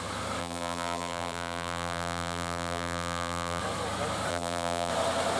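Chevrolet pickup truck engine running at low speed, a steady low hum, as it pulls an empty boat trailer up a launch ramp.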